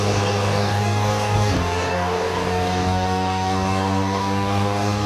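Pramac Ducati Desmosedici GP24 MotoGP bike's V4 engine running at high revs on board. The note breaks briefly about two seconds in, then rises slowly in pitch.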